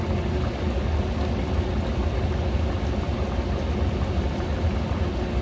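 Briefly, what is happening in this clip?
Stainless steel pot of chicken adobo bubbling at a boil on a gas stove, with a steady low hum underneath and a few faint clicks.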